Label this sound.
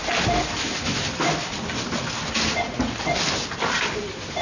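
barcode scanner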